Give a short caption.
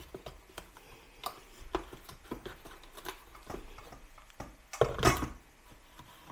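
Plastic clicks and knocks as a hand blender's motor unit is fitted and pressed onto its chopper bowl.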